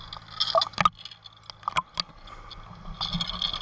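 Water sloshing and splashing around a camera held at the surface, with sharp irregular clicks and splashes, over the steady low running of a crane's engine.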